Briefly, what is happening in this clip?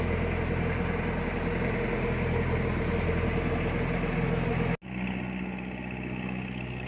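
A fishing boat's engine running steadily at sea.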